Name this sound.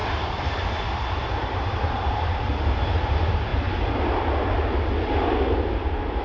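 aircraft engine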